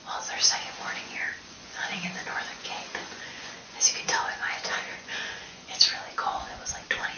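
A woman talking in a whisper, in short broken phrases with hissy consonants.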